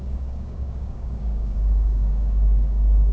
doors, Karl Liebknecht Straße, Berlin, Germany - wind through front door crevice, inside and outside merge
softened sounds of the city, apartment building and a room
Sonopoetic paths Berlin